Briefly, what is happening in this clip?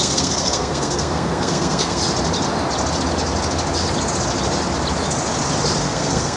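Outdoor park ambience: a steady background rumble with many short, high chirps of small birds scattered throughout.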